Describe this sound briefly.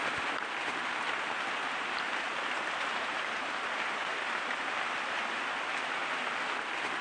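Steady rushing of a river, with a few sharp clicks and knocks scattered through it.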